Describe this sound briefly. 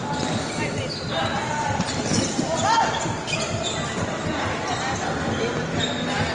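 Players and spectators calling out and chattering in a large hall during a futsal game, with thuds of the ball being kicked and bouncing on the court floor.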